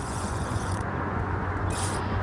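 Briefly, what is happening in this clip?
Spinning fishing reel being cranked to retrieve a cast lure.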